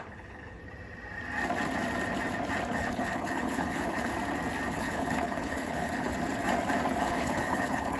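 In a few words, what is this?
blender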